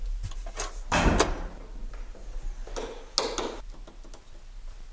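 A few short clunks and clicks from hands working car hardware: the hood release lever in the driver's footwell is pulled, then a clip-on underhood light bar is handled. The loudest clunk comes about a second in, with two more near the middle.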